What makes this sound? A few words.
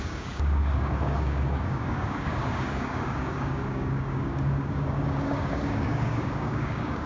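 traffic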